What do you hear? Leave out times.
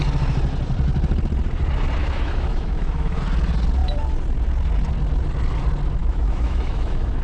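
Car driving slowly in traffic, heard from inside the cabin: a steady low rumble of engine and tyre noise.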